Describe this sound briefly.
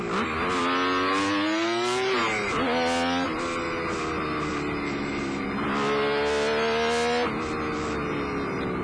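Kawasaki KH-500's two-stroke inline-triple engine heard on board under hard riding, its pitch climbing under throttle and dropping back again several times.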